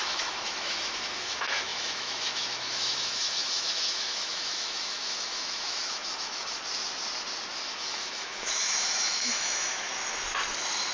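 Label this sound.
tissue wiping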